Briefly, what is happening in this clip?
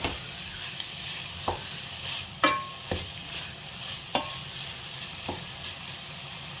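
Soy chunks frying in a nonstick pan with a steady sizzle.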